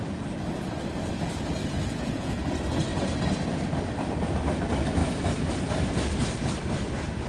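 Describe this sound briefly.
Freight cars of a passing train rolling by.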